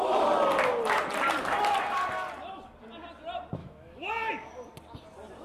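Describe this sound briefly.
Football spectators and players shouting.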